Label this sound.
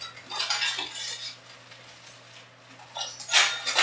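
card pack wrapper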